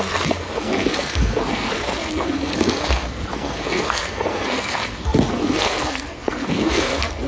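Footsteps wading through a shallow, sandy river: water sloshing and splashing around the feet, about one step a second, with one sharper knock about five seconds in.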